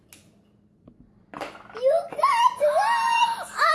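A young girl's high-pitched, drawn-out wordless exclamation of excitement, starting about one and a half seconds in after a near-silent pause broken by a faint click or two.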